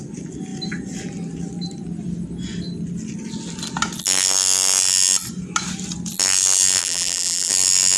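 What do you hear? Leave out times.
Coil tattoo machine buzzing as it lines a tattoo into skin, running in bursts.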